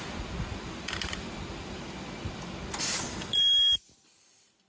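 Ultrasonic plastic welder firing one weld cycle: a loud, steady, high-pitched whine lasting about half a second, starting about three and a half seconds in. Before it there is a noisy hiss with a few clicks. The sound then cuts off to near silence.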